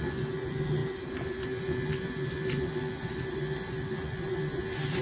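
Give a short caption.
Tattoo machine running on a power-supply setting of 5, a steady buzzing hum as pale pink ink is packed into practice skin.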